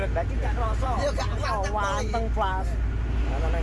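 People's voices talking over the steady low rumble of a moving vehicle, heard from inside the cabin.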